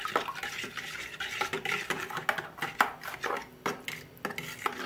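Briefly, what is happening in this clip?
A utensil stirring a thin mix of water, yeast and milk powder in a ceramic bowl, with fast scraping and clicking against the bowl.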